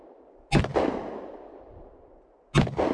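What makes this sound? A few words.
pistol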